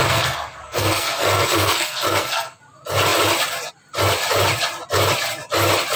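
Cloth rustling and rubbing as hands bunch and turn a sewn garment, in a string of short bursts with brief pauses between.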